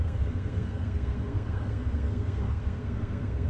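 Passenger lift in motion: a steady low rumble heard from inside the car.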